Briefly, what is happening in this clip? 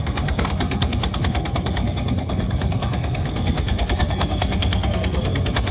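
Fishing boat engine running steadily: a rapid, even knocking over a deep rumble.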